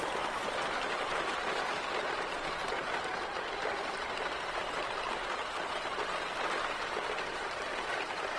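Traxxas TRX-4 RC crawler towing two toy RC trucks over dirt and dry leaves: a steady rattling crunch of tyres and drivetrain, with many small crackles.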